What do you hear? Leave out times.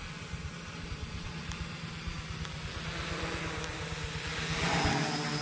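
Homemade F450 quadcopter's electric motors and propellers buzzing steadily as it hovers, growing louder as it comes down low and close.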